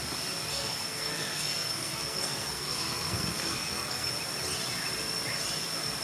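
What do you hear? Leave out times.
Outdoor park ambience: a steady high-pitched insect drone, with faint short chirps over it.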